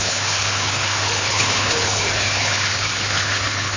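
Raw chicken pieces sizzling in hot oil and spice paste in a wok as a spatula turns them, sautéing on a medium flame: a steady hiss, with one light tap of the spatula about one and a half seconds in.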